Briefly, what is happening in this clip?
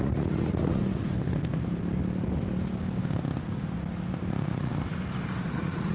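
Road traffic: motorcycle engines running steadily close by, with cars passing and a low rumble of wind on the microphone.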